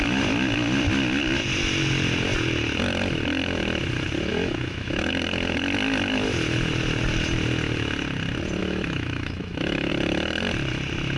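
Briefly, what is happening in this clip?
Suzuki LT-R450 sport quad's single-cylinder four-stroke engine running hard under load, the revs rising and falling as the throttle opens and closes.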